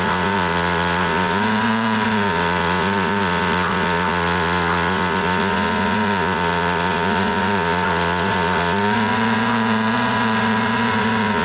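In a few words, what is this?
scooter engine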